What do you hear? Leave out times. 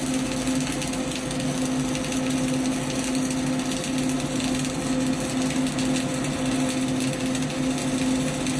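Flux-cored arc welding with CO2 shielding gas: the arc crackles and sputters steadily and without a break as a vertical bead is run, over a steady low hum.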